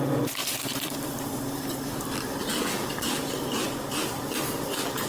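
Milk pouring into a bowl of cereal at the start, then a mouthful of Lucky Charms cereal being chewed with the mouth closed, a string of short crunches.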